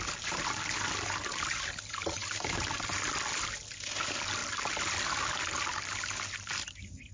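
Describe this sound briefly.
Hands splashing in a tub of water.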